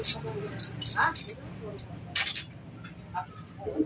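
A few light clicks and small rattles as wires and relay terminal pins are handled and pushed into a scooter's wiring harness, over a steady low hum.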